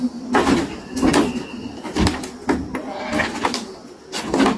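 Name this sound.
knocks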